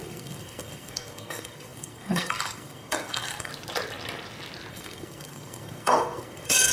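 Stainless steel pot, spoon and tumbler clinking as milky coffee is poured from the pot into the tumbler. A few light clatters come first, then two sharp, ringing metal clinks near the end, the loudest sounds.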